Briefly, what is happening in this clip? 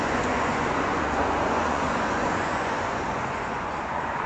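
Steady hum of distant city traffic.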